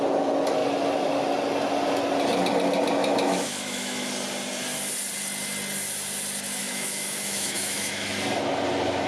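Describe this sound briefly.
Gas forge burner running with a steady roar while steel bars heat.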